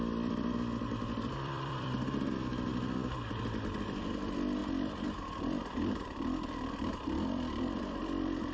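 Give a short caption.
Two-stroke KTM 300 enduro dirt bike engine running at low speed on a rocky trail, its pitch rising and falling again and again with the throttle, with scattered knocks and clatter from the bike over the rocks.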